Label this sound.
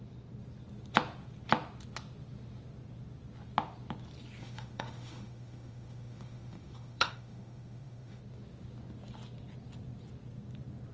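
slime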